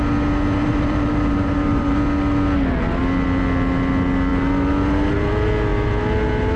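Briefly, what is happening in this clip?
2024 Ski-Doo MXZ X-RS 850 E-TEC snowmobile's two-stroke twin engine running steadily at trail speed, around 5,000 rpm, over the rush of the track.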